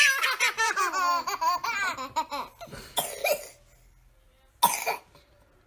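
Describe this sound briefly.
Toddlers shrieking "Ahhh!" and laughing in two loud bursts.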